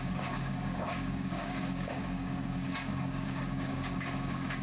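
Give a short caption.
A steady low mechanical hum, engine-like, with light clicks and knocks now and then.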